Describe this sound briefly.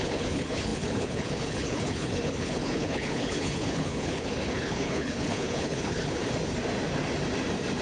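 Freight cars of a passing CSX train rolling by, their steel wheels on the rails making a steady rumble and clatter.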